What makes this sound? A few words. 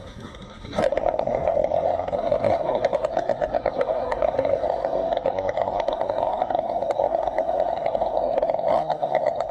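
motorized bicycle engine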